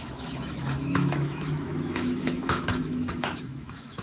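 Soccer ball being rolled and tapped with the foot on a concrete floor: a series of light taps and shoe scuffs, over a low humming tone in the background.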